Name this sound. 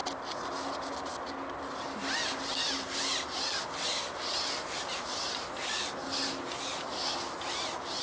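scraping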